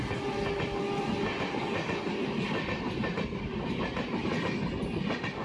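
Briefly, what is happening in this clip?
Passenger coaches of an express train passing close by at speed: a steady, loud rush with wheels clattering over the rail joints.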